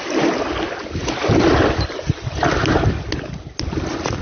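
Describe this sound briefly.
Wind buffeting the microphone in uneven gusts.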